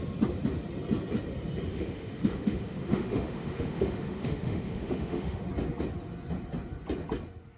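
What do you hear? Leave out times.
Meitetsu electric trains passing close at trackside, wheels clattering on the rails: a 3300 series local, another silver train.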